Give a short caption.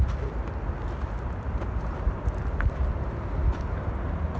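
Pigeons cooing faintly.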